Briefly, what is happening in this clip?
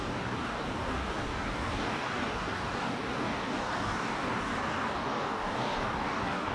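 City street traffic: a steady wash of cars driving past on a multi-lane road.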